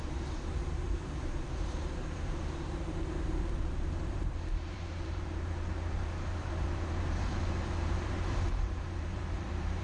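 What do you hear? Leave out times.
Car engine and road noise heard from inside the cabin while driving, a steady low drone.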